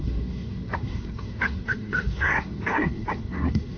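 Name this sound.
puppy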